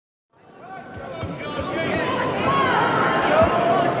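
Boxing arena crowd: many voices shouting and calling at once. The sound fades in from silence about half a second in and grows louder.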